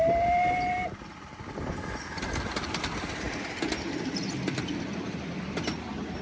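A Tinkerbell-class 7.25 inch gauge miniature steam locomotive sounds its whistle once, a single blast of about a second that slides up slightly at the start. Then the carriage wheels click over the rail joints as the train rolls past.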